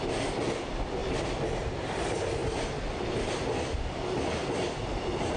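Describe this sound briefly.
Container freight train hauled by an electric locomotive passing through a station without stopping. Its wagon wheels clack over the rail joints in a steady run, over a loud continuous rumble.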